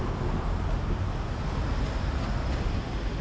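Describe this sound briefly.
Steady wind rush on a bicycle-mounted action camera's microphone during a ride, with road traffic swelling and fading a few times as cars pass.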